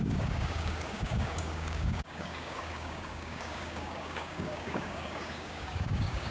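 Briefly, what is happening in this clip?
Wind noise on the camera microphone over outdoor ambience, broken by three abrupt cuts.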